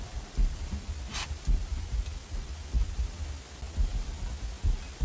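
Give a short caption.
Pen writing on a small paper card on a desk, close-miked: an uneven run of soft low knocks from the pen strokes.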